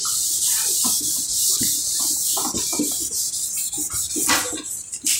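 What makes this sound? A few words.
handwriting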